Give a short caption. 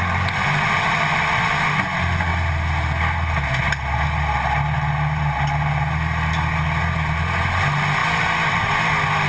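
Pro Stock dirt-track stock car's V8 engine racing, heard from a camera mounted on the car's hood.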